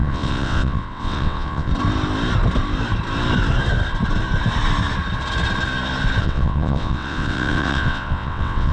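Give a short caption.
1983 Yamaha IT 250's two-stroke single-cylinder engine revving up and falling back again and again under hard riding on a trail.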